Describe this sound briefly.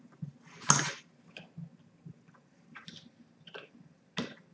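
Light scattered clicks and taps of small steel revolver parts and a screwdriver being handled on a table while the cartridge ejector's axle is fitted and screwed in.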